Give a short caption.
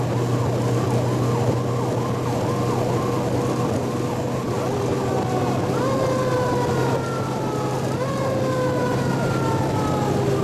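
Fire truck responding with its siren sounding, heard from inside the cab over a steady low engine drone.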